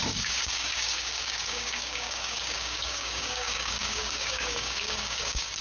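A batter-coated whole black sea bream frying in hot oil in a pan: steady sizzling with dense crackling, and a couple of soft knocks, about a second in and near the end.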